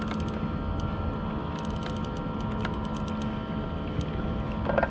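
Spinning fishing reel clicking in quick ticking runs while a hooked fish is played from a kayak, over a steady low hum, with a brief louder sound near the end.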